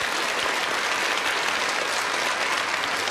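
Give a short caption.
Studio audience applauding steadily.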